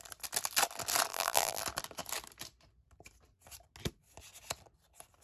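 A Pokémon booster pack's foil wrapper being torn open and crinkling for about three seconds, then softer rustles and a few light clicks as the cards are drawn out of the pack.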